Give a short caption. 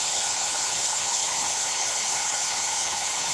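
Grooming blow dryer running steadily: a constant rush of air with a thin high whine over it.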